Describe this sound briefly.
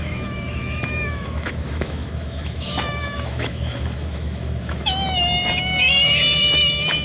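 Cats meowing several times, from a Siamese-type and an orange tabby pair: attention-seeking calls from friendly free-roaming cats.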